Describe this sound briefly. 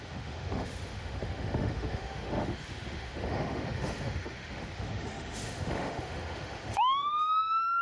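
A fire engine's low engine rumble as it pulls out of the station.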